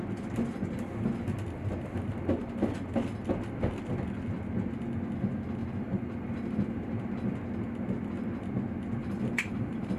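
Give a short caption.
Passenger train running steadily, heard from inside the carriage: a continuous low rumble of the wheels on the track.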